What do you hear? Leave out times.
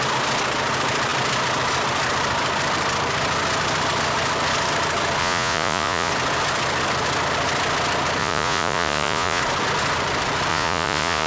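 English Electric 8SVT diesel engines of a pair of Class 20 locomotives working hard, with a high turbocharger whistle over the engine noise.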